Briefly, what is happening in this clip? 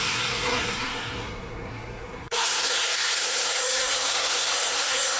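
Die grinder with a grinding burr running at a steady high-speed whine, radiusing the sharp-edged oil hole of an engine's rear main bearing cap.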